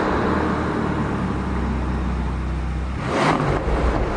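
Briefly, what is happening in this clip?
A 2022 Bentley Flying Spur's engine starts, settles to a low idle and is blipped again and again, with short revs between stretches of idle.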